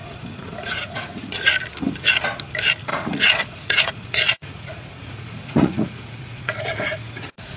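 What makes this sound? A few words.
sizzling meat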